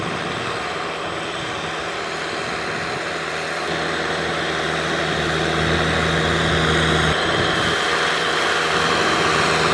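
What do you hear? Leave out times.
Diesel tractor engine running steadily while the tractor levels a flooded rice paddy, growing louder as it comes closer.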